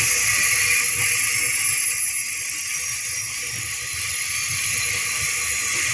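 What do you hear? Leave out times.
Loaded coal wagons of a long freight train rolling past: a steady hiss and clatter of steel wheels on the rails.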